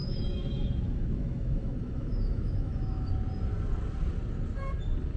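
City street traffic: a steady rumble of passing cars, with a few faint short high-pitched tones above it.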